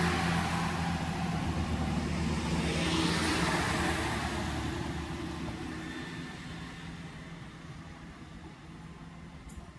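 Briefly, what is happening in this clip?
Great Western Railway Class 165 diesel multiple unit pulling away from the platform, its underfloor diesel engines working under load.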